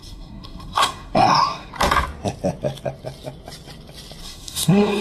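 Two sharp clicks, about a second apart, as a large fixed-blade knife is pulled free of its sheath and the sheath is set down. Between and after them a man gives a falling exclamation, chuckles in short fading bursts, and hums briefly near the end.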